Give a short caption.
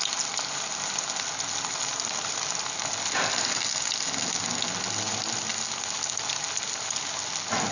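Vegetable Manchurian balls deep-frying in hot refined oil in a kadhai.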